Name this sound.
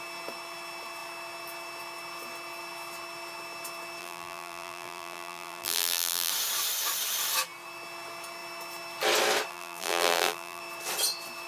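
welder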